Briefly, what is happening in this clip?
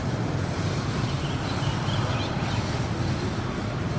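Steady low outdoor background rumble, without clear individual sounds.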